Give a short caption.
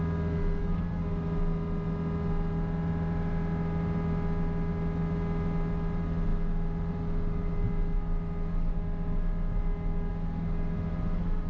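Takeuchi TB260 mini excavator's diesel engine running steadily at working speed, a constant pitch with small swells in loudness.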